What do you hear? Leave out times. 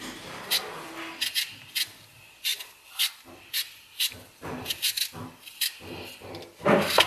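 Hand vegetable peeler scraping the skin off an apple in a run of short, uneven rasping strokes.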